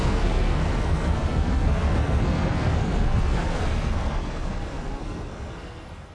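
Stormy sea ambience: surf and wind in a steady rush of noise, fading out over the last two seconds or so.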